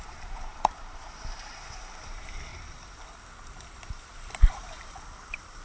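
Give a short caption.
Black Sea waves washing over a pebble beach, water sloshing and gurgling among the stones, with several dull thumps.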